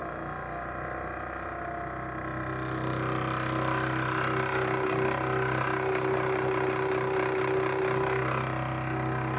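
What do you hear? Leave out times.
Scroll saw running with a steady motor hum as its blade cuts notches into a wooden block.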